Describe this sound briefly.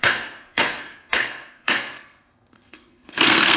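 Cordless impact wrench hammering at the timing-cover bolts of a four-valve V8 in two runs.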